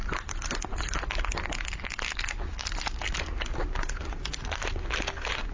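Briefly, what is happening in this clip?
Plastic snack wrappers crinkling as they are torn open, mixed with the crunching and chewing of crisp biscuits, in a close, continuous crackle of quick clicks.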